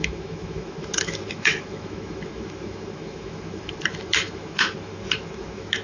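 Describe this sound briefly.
Snap-off utility knife blade cutting into a bar of dry soap: crisp crunches and cracks in irregular clusters as small cubes break away, over a faint steady hum.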